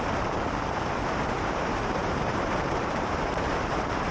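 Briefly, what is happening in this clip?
Light aircraft's piston engine and propeller running at steady power in flight, a continuous drone mixed with wind rush.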